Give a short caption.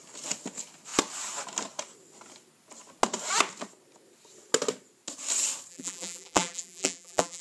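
VHS cassettes and their plastic clamshell cases being handled, opened and set down on a wooden floor: irregular clicks, knocks and rustling throughout.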